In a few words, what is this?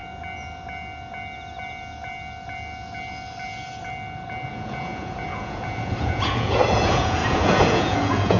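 level crossing bell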